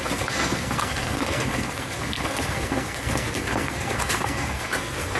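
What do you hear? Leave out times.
Small screwdriver driving screws into the plastic chassis of a toy car: light, scattered clicks and scrapes of metal on plastic, over a low steady background sound.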